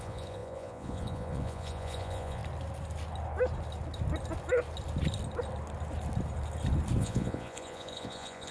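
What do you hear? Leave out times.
Beagles giving tongue on a rabbit trail.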